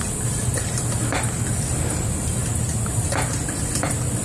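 Steady high insect drone over a low hum, with three faint sharp clicks: one about a second in and two close together near the end.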